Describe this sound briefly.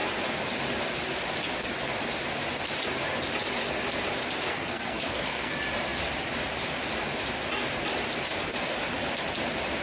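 Heavy rain falling steadily, with the sharp taps of many close drops striking a surface throughout.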